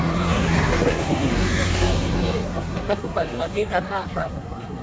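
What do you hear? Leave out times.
Small motor scooters passing close by on a paved road, their engines humming low throughout.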